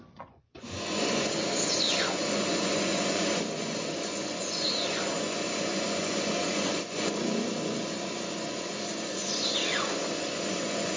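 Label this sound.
lathe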